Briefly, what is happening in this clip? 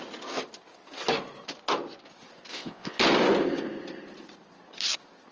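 Knocks and clunks from an old pickup's steel cab as someone climbs out through the door.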